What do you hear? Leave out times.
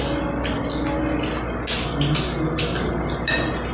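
Eating rice and fish curry by hand: fingers working the rice on a plate.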